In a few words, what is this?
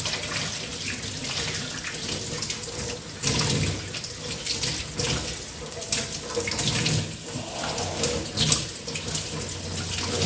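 water tap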